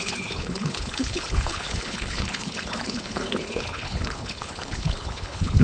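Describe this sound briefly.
African elephant with a shortened, damaged trunk pouring water from its trunk into its mouth, splashing and trickling.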